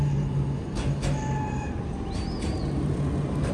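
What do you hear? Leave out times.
Low-floor tram running.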